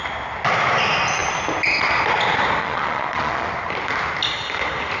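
Soccer ball being kicked and bouncing, a sharp thump about half a second in and several lighter hits after, with short high squeaks of shoes on the floor.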